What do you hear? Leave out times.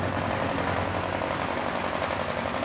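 Two-cylinder John Deere classic pulling tractor's engine working hard under load as it drags a weight-transfer sled.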